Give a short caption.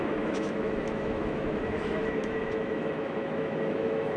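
Airbus A350-1000's two Rolls-Royce Trent XWB-97 turbofans running at high power in flight overhead: a loud, steady roar with a steady whine running through it.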